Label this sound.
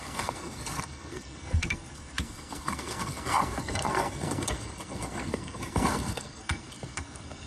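insects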